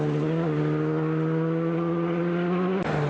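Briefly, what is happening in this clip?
Two rally cars on full power, one after the other.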